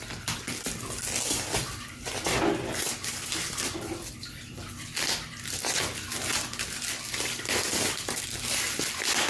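Clear plastic shrink-wrap crinkling and tearing as it is pulled off folded board-game boards, a run of irregular sharp crackles.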